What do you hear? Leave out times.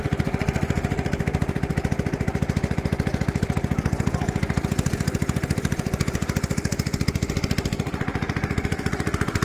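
Small petrol engine of a long-tail boat motor running steadily under way, a constant buzzing drone with no change in speed.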